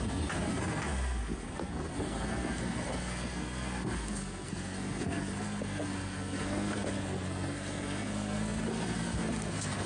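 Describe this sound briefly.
Jeep Wrangler Rubicon engine running at low revs as it crawls over rock ledges, with scattered knocks and scrapes of tyres and underbody on rock.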